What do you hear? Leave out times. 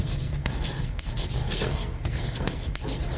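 Chalk writing on a blackboard: a faint run of short scratching strokes.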